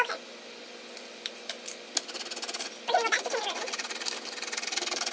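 Wax crayon scribbled fast back and forth on paper, a quick scratchy rhythm that starts about two seconds in, after a few light taps.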